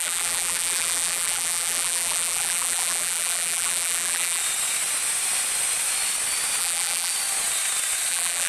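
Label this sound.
chainsaw grinder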